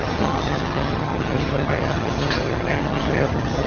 cosmopolitan atmosphere, street cafes and tasteful restaurants
Captation ZOOM H6
Gipuzkoa, Euskadi, España